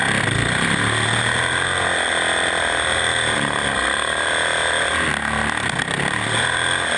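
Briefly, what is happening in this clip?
Onboard sound of a 450 cc single-cylinder four-stroke supermoto engine being ridden hard.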